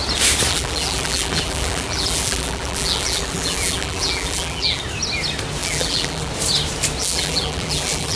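Small birds chirping in the woods: many short, falling chirps, one after another. Along with them come footsteps on grass and dry leaf litter, a soft rustle with each step.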